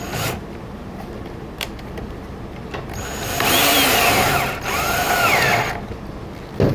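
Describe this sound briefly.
Cordless drill driving an inch-and-three-quarter wood screw into the chair's wooden back.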